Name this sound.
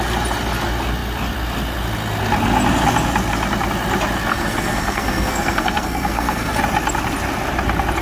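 diesel engine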